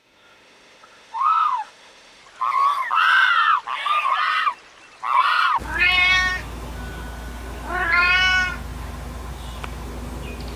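Domestic cat meowing: a few short calls in the first half, then two longer, drawn-out meows over a steady low hum.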